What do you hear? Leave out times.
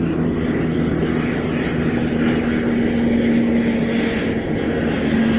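Unlimited hydroplane's gas turbine engine running: a steady low drone that eases slightly lower in pitch.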